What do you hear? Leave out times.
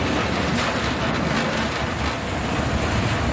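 Electric locomotive-hauled Corail passenger train passing close by at speed: a loud, steady rush of wheels on rail with clicking over the rail joints.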